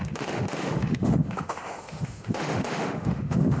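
Semi-automatic pistol with a red-dot sight fired in rapid succession, several sharp shots a second.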